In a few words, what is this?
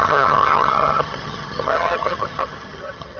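radio voice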